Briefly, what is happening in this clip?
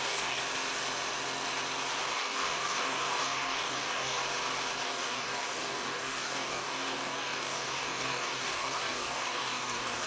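Mortar plaster spray machine running steadily: a constant mechanical hum under the continuous hiss of compressed air blowing cement plaster out of the spray gun onto a wall.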